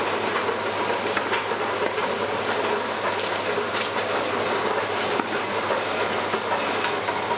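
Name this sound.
machine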